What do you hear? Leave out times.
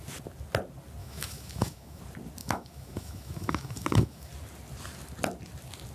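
Cosmetic compact cases handled close to a microphone.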